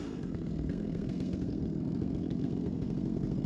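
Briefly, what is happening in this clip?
A handheld power tool starts suddenly at full speed and holds a steady whine.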